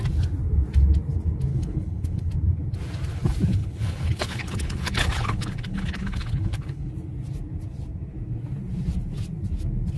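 Low, steady rumble of a car heard from inside the cabin while driving slowly, with a hissing rush from about three to seven seconds in and a few faint clicks.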